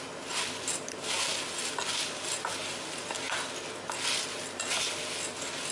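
Spoon stirring dry flattened rice flakes with grated coconut and jaggery in a ceramic bowl: a dry scraping rustle with repeated light clinks of the spoon against the bowl, the sharpest a little past halfway.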